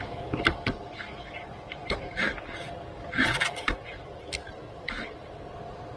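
Scattered clicks and scrapes of hands and tools working at the radiator hose and plastic fittings under a car, over a faint steady hum.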